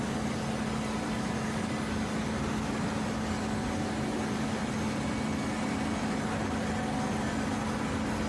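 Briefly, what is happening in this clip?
Fully automatic horizontal hydraulic baler running, a steady hum from its hydraulic power unit over general machinery noise.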